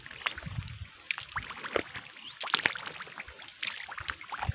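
Footsteps in wet rice-paddy mud and shallow water, an uneven run of sloshing steps with short sharp ticks and swishes.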